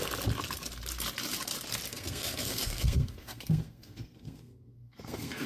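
Clear plastic bags crinkling and packaging rustling as boxed speakers are lifted out of their foam insert, with a few soft knocks along the way. The rustling drops away for about a second near the end.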